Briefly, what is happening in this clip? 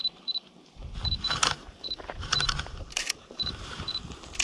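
Handheld Canon camera beeping in short, high, evenly spaced pips as it focuses, with several short bursts of shutter clicks as frames are fired.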